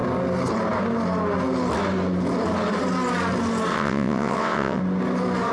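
Racing car engines running at high revs on the circuit, their pitch rising and falling.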